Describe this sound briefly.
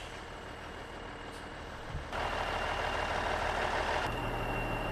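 Kenworth semi-truck running as it pulls in with a load of corn, the engine noise steady.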